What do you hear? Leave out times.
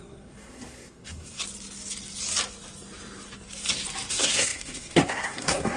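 Sheet-metal draft hood of a gas water heater being handled and seated on the heater's top.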